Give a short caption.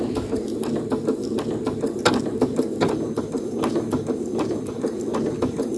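Janome sewing machine stitching at low speed: a steady motor hum with fast, light needle ticking.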